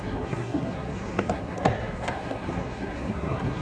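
Indistinct voices echoing around a school gymnasium, with four sharp knocks in the first two and a half seconds: a basketball bouncing on the hardwood court.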